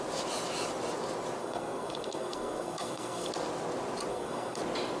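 A few irregular light clicks and ticks of a flathead screwdriver working the terminal screw of a lamp holder as the hot wire is fastened, over a faint steady hiss.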